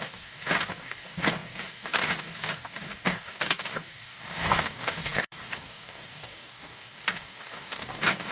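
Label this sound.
knocking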